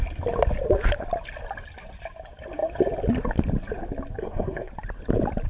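Pool water sloshing, splashing and bubbling around a GoPro that keeps dipping under the surface, with an otter swimming against the lens; loud and uneven, with many short splashes.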